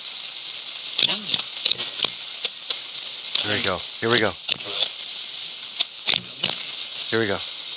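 Paranormal Systems MiniBox Plus AM ghost box sweeping the AM band: a steady hiss broken by rapid clicks as it jumps between stations, with brief choppy snatches of radio voices, strongest about halfway through and again near the end.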